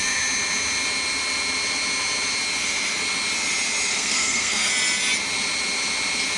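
Dremel rotary tool running at high speed with a sanding drum, grinding the excess glued R-Hop patch flush on a brass airsoft barrel: a steady high motor whine over the scratch of abrasive on the work, the grinding noise changing in texture a few times in the second half.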